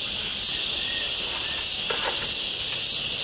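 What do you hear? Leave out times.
Rainforest insects calling: a steady high-pitched drone throughout.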